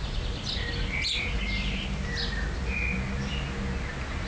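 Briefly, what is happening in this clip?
House sparrows chirping in short, scattered calls throughout, over a low steady rumble.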